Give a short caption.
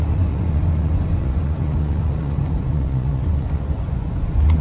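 1987 Ford Bronco's 302 Windsor V8 running through a homemade twin exhaust while driving, a steady low drone heard from inside the cab. It swells and eases off a few times.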